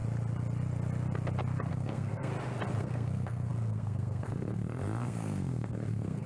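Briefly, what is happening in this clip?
Small motorcycle engine running while riding, its pitch rising and falling several times as the revs change, with some clatter and knocks from the bike over a rough, patched road.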